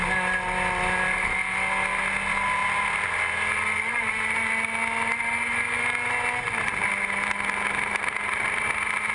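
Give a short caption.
BMW 2002 race car's four-cylinder engine heard from inside the cockpit, running hard at racing speed.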